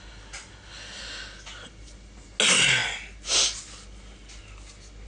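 A man coughs: one loud cough about two and a half seconds in, then a smaller one about a second later.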